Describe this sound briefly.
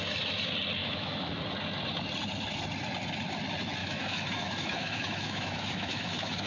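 Rice combine harvester's engine running with a steady, even drone.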